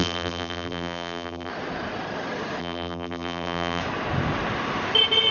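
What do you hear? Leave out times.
Jet engines of a Boeing 787 airliner on final approach: a steady rushing roar mixed with road-traffic noise.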